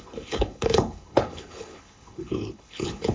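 Clear plastic tub lid being handled and lifted off, with a few soft plastic clicks and rustles, the loudest a little over half a second in and more near the end.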